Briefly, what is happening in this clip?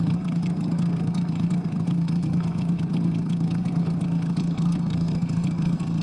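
Moki 250 five-cylinder radial engine in a giant-scale RC Corsair idling steadily on the ground, with an even low drone.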